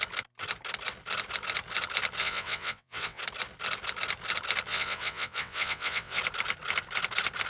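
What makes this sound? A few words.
typing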